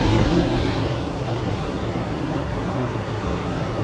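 Ocean surf breaking on a sandy beach: a steady rush of waves. In the first second it overlaps with the fading road noise of a car driving.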